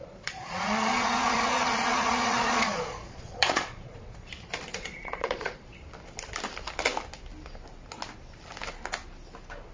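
Hand-held hot-air gun switched on for about two and a half seconds, a steady blowing with a motor hum, heating vinyl wrap film so it can be stretched. After it stops come scattered crinkles and clicks of the plastic vinyl film being handled and folded over the seat cowl's edge.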